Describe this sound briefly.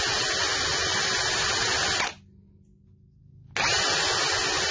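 Power-driven wire wheel scrubbing carbon buildup off a Briggs & Stratton V-twin intake valve.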